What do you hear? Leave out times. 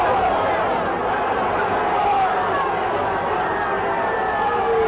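Football stadium crowd cheering and yelling during a play.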